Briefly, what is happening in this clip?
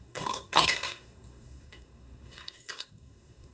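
Plastic toy kitchen pieces and toy cut fruit being handled, set down and fitted into a toy blender: a string of separate clicks and clacks.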